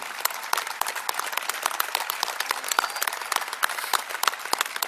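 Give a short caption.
Applause from the crowd, with sharp, distinct hand claps close to the microphone over a denser clapping background.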